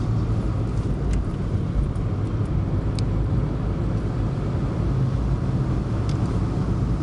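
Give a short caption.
Car driving steadily up a hill, its engine and tyre noise heard from inside the cabin as a steady low rumble, with a few faint clicks and rattles.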